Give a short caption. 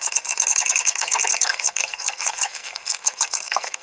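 A steel carving gouge cutting shallow scallops into a wooden board, making a rapid, crisp crackle of parting wood fibres and chips.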